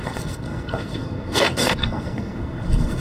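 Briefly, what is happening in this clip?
Paintbrush strokes brushing epoxy primer onto a fiberglass boat hull: soft scrapes and rubs.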